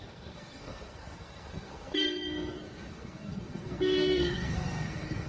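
A vehicle horn honks twice: a short beep about two seconds in and a slightly longer one about four seconds in. Underneath, a motorcycle engine runs with a low, steady sound.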